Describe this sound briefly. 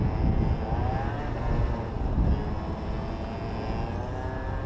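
Small motorcycle engine riding in traffic, its pitch rising repeatedly as it revs up and dropping back between gears or off the throttle.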